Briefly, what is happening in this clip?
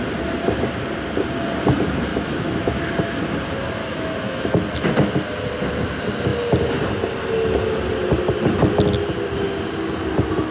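Keikyu 1500 series train running in a subway tunnel, heard from inside the car: rumble and wheel clatter over rail joints.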